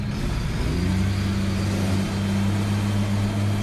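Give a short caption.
GMC C8500 tandem-axle dump truck's engine pulling steadily as the truck works through deep, soft mud.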